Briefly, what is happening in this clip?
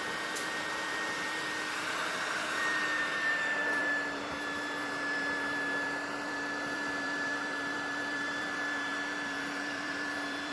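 Electric air pump running steadily as it inflates a vinyl paddling pool.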